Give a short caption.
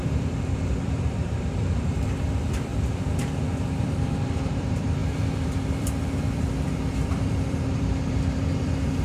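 Excavator's diesel engine running steadily under work, a dense low drone.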